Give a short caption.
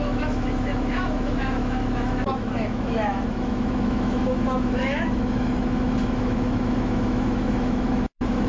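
Steady machine hum with a constant low drone, from equipment and power running in a mobile laboratory truck, with faint voices underneath.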